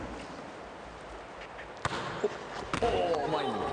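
A volleyball struck by hands and bouncing on a wooden gym floor: sharp slaps at the start, around two seconds in, and a loud one about three seconds in, the last followed by players' voices calling out.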